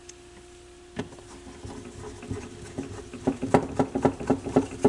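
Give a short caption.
Hands handling the plastic cover panel and wiring on a turntable's underside.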